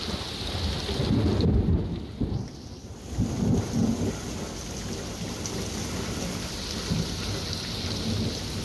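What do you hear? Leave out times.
Thunderstorm: steady rain falling hard.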